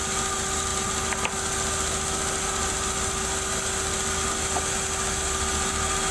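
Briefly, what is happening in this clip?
Band sawmill running, its blade cutting durian wood in repeated passes.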